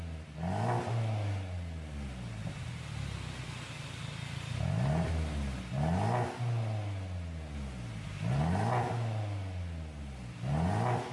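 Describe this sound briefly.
2018 Mercedes-Benz C300 (W205) 2.0-litre turbocharged four-cylinder, fitted with an aftermarket Armytrix exhaust, revved repeatedly from idle. Each rev rises quickly and falls back to a steady idle, about a dozen times, often two in quick succession.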